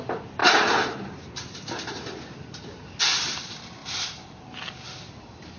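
Pounded pearl millet tipped out of a mortar onto a thin metal tray: a few short rattling pours of grain on metal, the loudest about half a second in and again past halfway.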